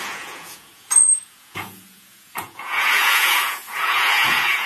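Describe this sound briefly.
Flatbread-making machine working.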